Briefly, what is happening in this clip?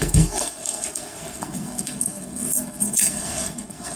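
Small handling noises as reagent powder packets are opened and emptied into plastic sample bottles: light rustling and ticking.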